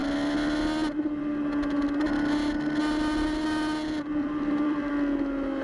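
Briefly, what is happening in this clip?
Suzuki GSX-R600 K7 inline-four sport bike engine heard onboard at high revs. Its pitch rises and falls with the throttle and changes abruptly a few times, over steady wind rush.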